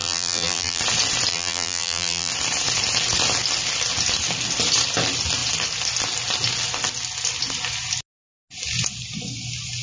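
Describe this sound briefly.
Chopped onion and garlic sizzling in hot oil in a wok, stirred with a spatula.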